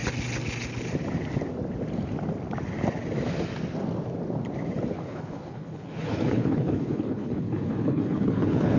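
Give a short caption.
Bass boat's electric trolling motor humming in spells, starting and stopping several times, under wind noise on the microphone.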